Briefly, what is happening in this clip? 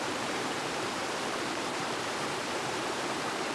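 Small waterfall spilling over rocks into a shallow pool: a steady rushing and splashing of water.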